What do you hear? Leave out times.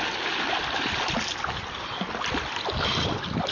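Water splashing as feet wade quickly through shallow river water and hands work in it, with wind rumbling on the microphone.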